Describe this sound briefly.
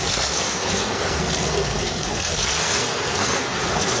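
Chevrolet 267 small-block V8 cold-started.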